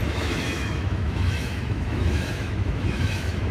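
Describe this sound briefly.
Double-stack container train rolling past at speed: a steady rumble.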